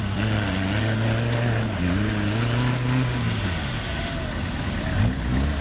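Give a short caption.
Small off-road 4x4's engine revving up and down in repeated surges while its wheels spin and churn through deep mud.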